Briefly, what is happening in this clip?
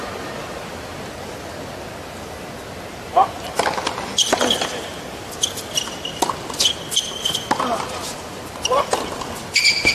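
Two tennis rallies on a hard court: a run of sharp racket strikes on the ball, each rally ending in a burst of crowd cheering and applause with shouts.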